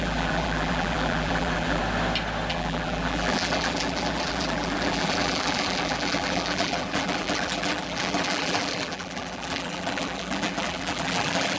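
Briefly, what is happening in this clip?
Compact tractor engine running under load as it drives a King Kutter 5-foot PTO rotary tiller through soil, the tines churning dirt.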